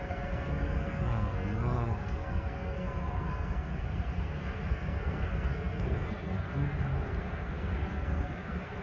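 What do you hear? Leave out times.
Tornado wind: a steady low rumbling roar with gusty wind rushing over the phone's microphone.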